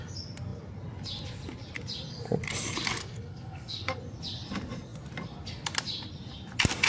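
Small metal clicks, taps and scrapes as a long bolt is worked into a scooter's swing-arm mount, with a louder scraping rattle near the end.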